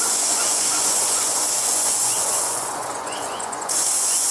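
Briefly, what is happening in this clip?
Outdoor dawn chorus.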